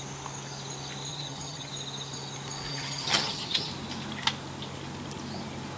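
Insects trilling in a faint, steady, fast-pulsing high chorus that stops a little past the middle. Then comes one sharp swishing click, the loudest sound, followed by two lighter clicks within the next second or so.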